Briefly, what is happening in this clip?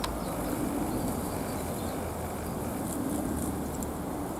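Steady low outdoor rumble.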